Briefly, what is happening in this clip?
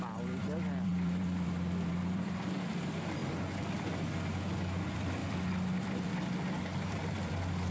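Kubota DC-70 Plus combine harvester's diesel engine running steadily under load as the machine cuts and threshes rice, a loud, even drone with a deep hum and the clatter of the cutting and threshing gear.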